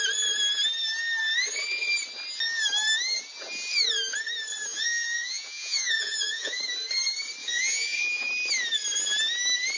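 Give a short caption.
Handheld trim router whining at high speed as its bit cuts wood, the pitch dipping under load and recovering again and again.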